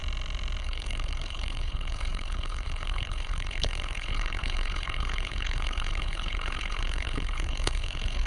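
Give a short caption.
Wind rumbling over the microphone of a small camera lying in grass.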